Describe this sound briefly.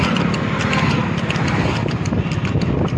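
Water buffalo trotting fast on an asphalt road, its hooves clopping in quick succession, over the steady low rumble of the cart's spoked wheels rolling alongside.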